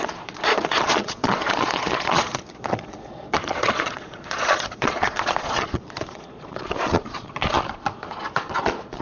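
Plastic wrapping on a box of baseball card packs being torn open and crumpled, in irregular crackly bursts that stop shortly before the end.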